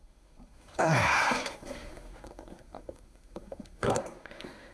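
A man's audible sigh, a loud breathy exhale falling in pitch, about a second in. Faint handling clicks follow, and a short sharp knock about four seconds in as a wrench is worked at the outboard's drain plug.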